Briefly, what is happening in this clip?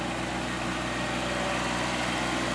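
2004 John Deere 2210 compact tractor's Yanmar 1.0 L three-cylinder diesel engine running steadily.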